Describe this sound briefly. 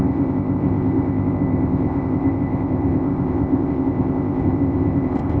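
Steady cabin drone of a Ryanair Boeing 737's jet engines during the climb after take-off, heard beside the engine. It is a deep, even hum with a thin, steady high whine over it.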